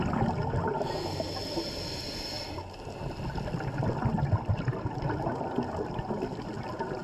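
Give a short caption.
Scuba diver breathing through a regulator underwater.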